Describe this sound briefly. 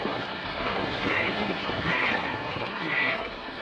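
Fowl calling.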